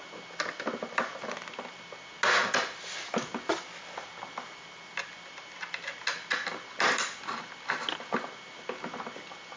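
Small clicks and scrapes of needle-nose pliers and a screwdriver working copper wire loops onto a wall outlet's brass terminal screws. Two sharper clicks stand out, about two and a half seconds in and about seven seconds in.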